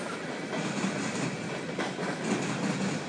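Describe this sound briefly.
Empty coal hopper cars rolling past with a steady rumble and wheels clicking over rail joints.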